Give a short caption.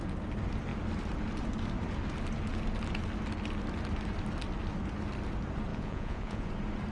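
Car driving on a rain-wet road.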